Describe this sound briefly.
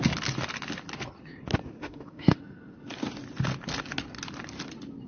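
Clear plastic mooncake wrappers crinkling in bursts as the wrapped mooncakes in their plastic trays are handled and set down on a wooden table.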